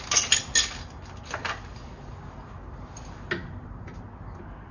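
Hand tools and plumbing fittings being handled: a quick run of sharp clinks in the first second, then a couple of single clicks.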